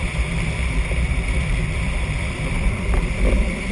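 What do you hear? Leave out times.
Drift trike rolling fast downhill on asphalt: a steady rush of wind and low wheel rumble.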